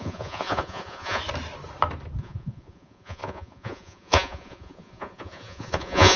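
Card stock being slid and squared against the rail of a paper trimmer, then the trimmer's sliding blade run along the cut: soft rubbing and scraping with a few sharp clacks, the loudest near the end.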